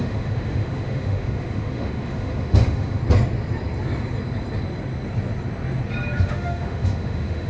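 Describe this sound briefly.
CAF Urbos 3 tram passing close by at low speed.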